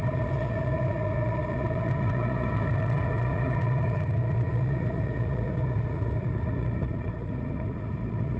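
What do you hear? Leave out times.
A car's engine running under way, with steady low road rumble.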